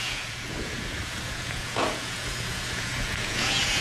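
Onions, butternut squash and carrots sizzling in a stainless steel pot, with one sharp click about halfway. The sizzle grows louder near the end.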